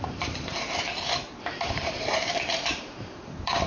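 Measuring spoons clicking and tapping against a baking powder can and a glass mixing bowl while baking powder is measured out; a few light taps, two of which leave a short ring from the glass.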